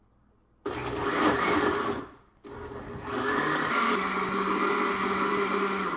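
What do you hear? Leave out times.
Countertop blender running in two goes, blending a thick liquid mixture.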